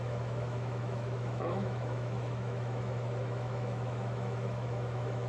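A steady low mechanical hum with a faint hiss, like a fan or air conditioner running in a small room. There is one brief faint sound about a second in.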